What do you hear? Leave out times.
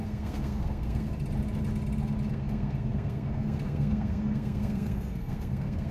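City bus heard from inside its cabin while driving: a steady running drone with road noise.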